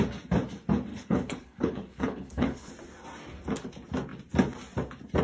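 A cat inside a hooded litter box knocking again and again against its swinging flap door: a fast, even run of thuds, about three a second.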